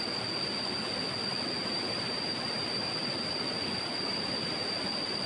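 Steady rush of flowing river water, with a steady high-pitched tone running above it.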